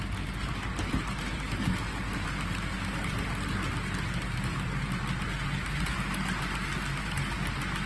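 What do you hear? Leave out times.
OO gauge model train running: the locomotive's electric motor hums steadily while the TEA tank wagons' metal wheels roll along the track.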